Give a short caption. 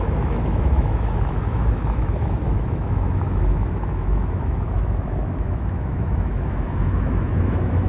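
Road traffic on a town street: cars passing now and then, their noise swelling and fading over a steady low rumble.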